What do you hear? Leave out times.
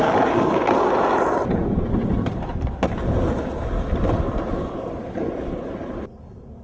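Skateboard wheels rolling over rough concrete, with several sharp clacks of the board popping and landing tricks.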